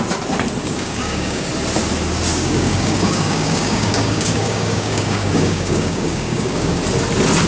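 A moving double-decker bus heard from inside: a steady low running hum, stronger from about one and a half seconds in, under road noise and scattered rattles and clicks from the body and fittings.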